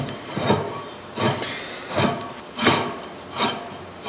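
Metal rasping in five even strokes, about one every 0.7 s, as a ball-joint rod end is turned by hand on the threaded rod of a forklift hydraulic cylinder.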